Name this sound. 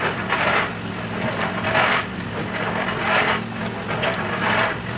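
concrete pour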